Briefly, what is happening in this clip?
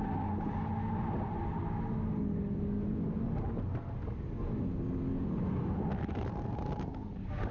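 Subaru BRZ's flat-four engine revving hard and rising and falling in pitch while drifting, heard from inside the cabin, with tyres skidding and squealing on the slides.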